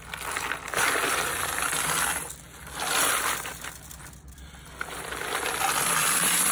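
Water and a load of 9mm brass casings, with stainless steel tumbling media, pouring from a rotary tumbler drum into a stainless mesh strainer: a splashing, metallic rattle that comes in three surges as the drum is tipped.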